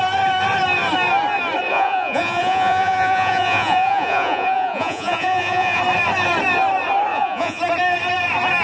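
A man singing an Urdu devotional kalam in long, held, melismatic phrases that break about every two to three seconds, over the noise of a crowd.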